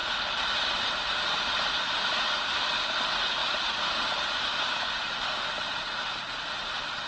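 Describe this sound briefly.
Motorcycle being ridden at road speed: wind rushing over the camera microphone, with the bike's engine running underneath.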